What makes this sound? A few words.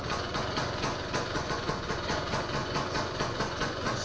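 scooter engine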